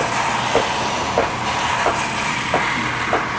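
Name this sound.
hand tools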